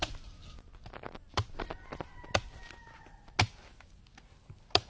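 Machete chopping into young green coconuts: about five sharp, separate strikes roughly a second apart, the last two the loudest.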